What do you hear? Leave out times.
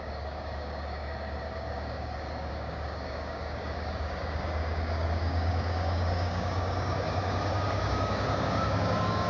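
DRS Class 66 diesel locomotive 66422, with Class 37 37405, passing at low speed. The Class 66's EMD two-stroke engine drones steadily and grows louder as it approaches. As it goes by.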